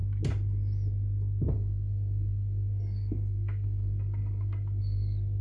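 Small tools and parts being handled at a workbench while a step-down converter's trim screw is adjusted: two knocks, about a half and one and a half seconds in, the second the loudest, then a few lighter ticks, over a steady low hum. Three short, faint high chirps that fall in pitch are heard between the knocks.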